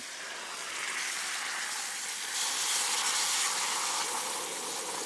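Lemongrass broth hitting a very hot stainless steel pan, boiling violently and hissing with steam. The pan was left heating on high, so the liquid flash-boils and reduces fast. The hiss swells about halfway through as more broth is poured in.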